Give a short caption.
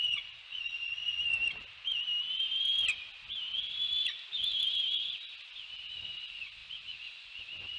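Bald eagles calling.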